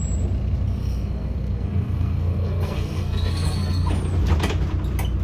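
MAZ-203 city bus heard from inside the cabin, its engine running with a steady low rumble as it comes to a stop. In the second half come short hisses of compressed air and several knocks from the air brakes and the pneumatic doors opening.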